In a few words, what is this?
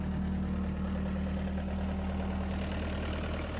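skid steer engine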